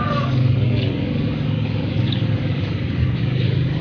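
A steady low engine-like drone, with a hoe chopping and scraping in loose soil as sweet potatoes are dug.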